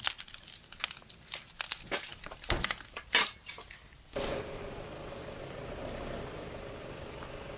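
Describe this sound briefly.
A wood campfire crackles and pops over a steady high trill of night insects.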